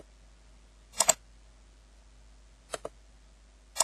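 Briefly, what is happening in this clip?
Computer mouse clicking repeatedly.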